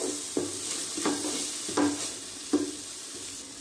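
A wooden spatula stirs and scrapes a frying onion-and-spice masala with grated dried coconut in an aluminium pot, over a steady gentle sizzle. There are several scrapes against the pot in the first three seconds, then mostly the sizzle.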